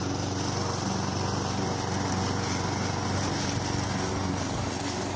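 Petrol walk-behind rotary lawn mower's small engine running steadily as the mower is pushed through grass.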